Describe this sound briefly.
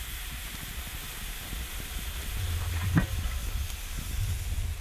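Food sizzling in a cooking pan, a steady hiss.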